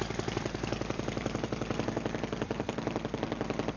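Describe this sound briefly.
A 2015 Harley-Davidson CVO Ultra Limited's 110-cubic-inch Screaming Eagle V-twin idling through its Vance & Hines exhaust, just after starting, with a steady, even run of exhaust pulses.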